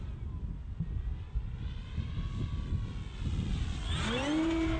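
E-Flite Extra 300 3D electric RC plane's motor and propeller whining faintly in flight over heavy wind rumble on the microphone; about four seconds in the motor throttles up, its whine climbing sharply and then holding steady and louder.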